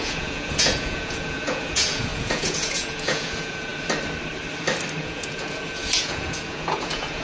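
Steel reinforcing bars clinking and knocking against each other and the bending machine's steel table as they are handled, in irregular light taps with a sharper knock about two thirds of the way in, over a faint steady hum.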